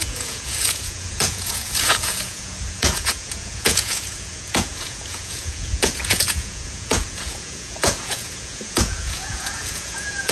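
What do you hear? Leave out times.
Chopping with a blade.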